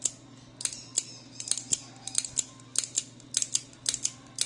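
Quick, irregular metal clicks, about four a second and often in pairs, from a revolver's extractor rod and spring assembly being worked by hand.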